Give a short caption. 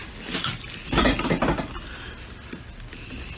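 Cutting nippers clicking, knocking and scraping on a cowboy boot's heel as the nails holding a plastic heel block are snipped and the block is worked loose. The knocks come irregularly.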